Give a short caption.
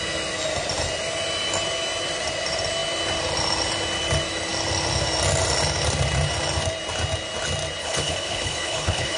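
Electric hand mixer running at a steady whine, its beaters creaming room-temperature butter in a glass bowl.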